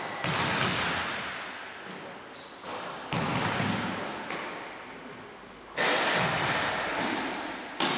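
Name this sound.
basketball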